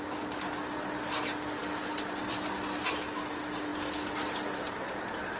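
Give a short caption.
Heavy-duty face lathe running: a steady hum over machine noise, with a few sharp clicks.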